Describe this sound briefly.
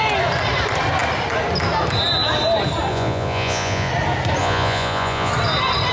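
Volleyball being played on a hardwood gym floor.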